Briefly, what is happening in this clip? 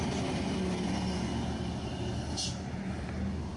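Heavy diesel truck engines running on the road.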